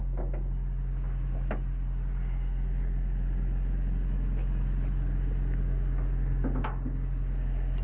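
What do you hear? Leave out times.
An engine idling steadily, a constant low hum, with a few sharp clicks and knocks from gear being handled.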